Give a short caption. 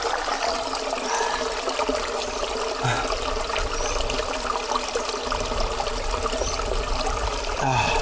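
Small spring trickling and splashing over limestone rock, with the flow running into a plastic water bottle held under it.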